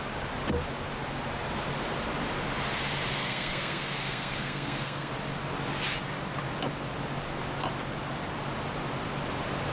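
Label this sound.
workshop noise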